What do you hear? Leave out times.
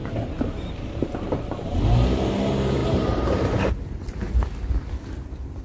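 Scattered light clicks and ticks.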